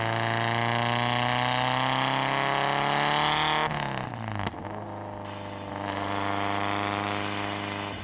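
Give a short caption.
Straight-piped exhaust of a Lancia Delta HF Integrale Evoluzione's turbocharged 2.0-litre four-cylinder, heard at the tailpipe as the car accelerates through the gears.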